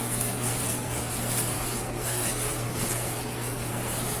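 Soft, irregular rustling and crinkling of a plastic tinsel garland being handled by hand, over a steady low hum.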